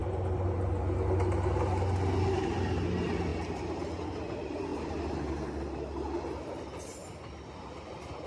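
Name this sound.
diesel locomotive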